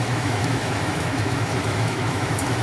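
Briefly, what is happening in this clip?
Chicken wings frying in a nonstick pan with a steady sizzle over the steady hum of an induction hob. Tongs click against the pan several times as the wings are dropped in and turned.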